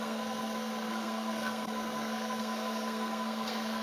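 Milling machine spindle running a 5 mm carbide endmill, a steady hum with a strong low tone.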